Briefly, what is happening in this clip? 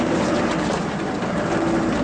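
Steady engine and road noise inside the cab of a Tata Daewoo Prima 5-ton truck while driving.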